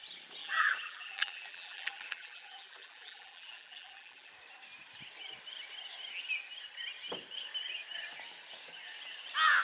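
Forest ambience with many small birds chirping, busiest in the second half. A loud, short call rings out about half a second in and again near the end, and a few sharp clicks come early on.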